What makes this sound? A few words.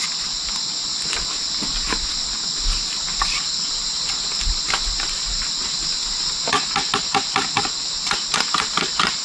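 machete on bamboo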